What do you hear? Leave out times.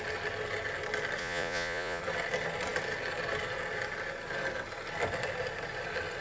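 Grain grinder running, grinding pressed black powder pucks down into grains with a continuous gritty noise.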